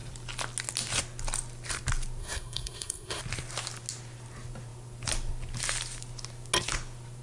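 Thick slime being stretched, pulled apart and squeezed by hand, giving an irregular run of small crackles and pops as it tears, with two louder pops in the second half.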